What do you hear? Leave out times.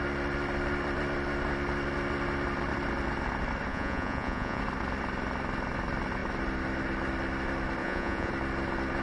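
Suzuki scooter's small engine running at a steady cruising speed, with wind and road noise over it.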